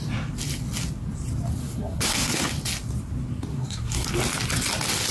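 Plastic packaging crinkling as it is handled: a few faint rustles, a louder crinkle a little after two seconds in, then denser crinkling from about four seconds in.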